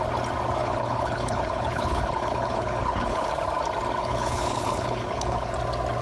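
Aquarium water trickling steadily over a low steady hum.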